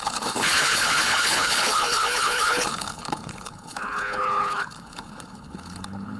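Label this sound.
aerosol spray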